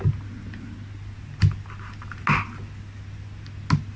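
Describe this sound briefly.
A handful of sharp clicks and knocks as hands handle the motor bracket and cable on a Sherline lathe's headstock.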